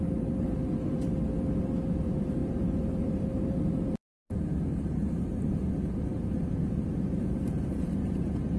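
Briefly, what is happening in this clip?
Jet airliner cabin noise on the landing approach.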